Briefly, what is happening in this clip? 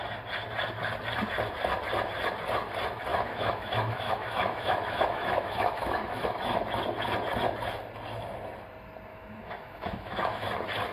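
Metal spoon stirring and scraping a thick mix of eggs, sugar and flour around a metal saucepan, the base for a custard cream. The scraping comes in spells broken by brief pauses.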